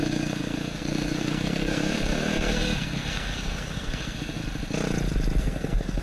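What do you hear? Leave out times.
Yamaha YZ250F four-stroke single-cylinder dirt bike engine running under way on a trail.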